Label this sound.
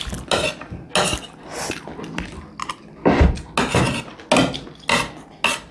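cutlery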